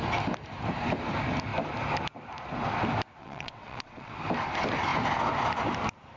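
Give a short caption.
Mostly empty steel coal hopper cars of a freight train rolling past at close range: steel wheels running on the rails with repeated clicks, and a few brief dips in the noise.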